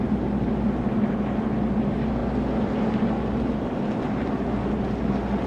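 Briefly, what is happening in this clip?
NASCAR Xfinity stock car's V8 engine, heard from inside the cockpit, running in a steady, unchanging drone with road and wind rumble, as when the field circulates slowly under a caution.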